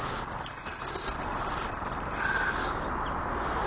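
Fishing reel clicking rapidly in two runs, one from about half a second in to nearly three seconds and another starting near the end, as a hooked fish is being played on the rod.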